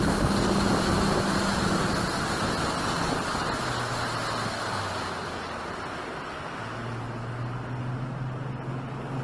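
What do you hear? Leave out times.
Bass boat's outboard motor running at speed, with heavy wind and water rush.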